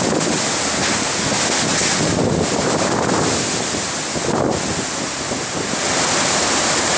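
Cyclone-force wind blowing hard through trees in uneven gusts, with wind buffeting the microphone.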